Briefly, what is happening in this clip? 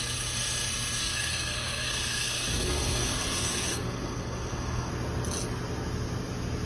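Bench grinder running with a steady motor hum while the tip of a flat-blade screwdriver is pressed against the spinning wheel. The steel grinds with a hissing rasp as the tip is dressed square with a slight convex shape.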